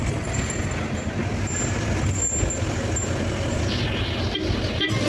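Steady engine and road noise of a moving bus, heard from inside the bus.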